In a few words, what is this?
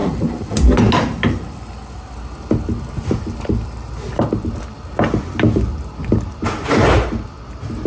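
stirring pot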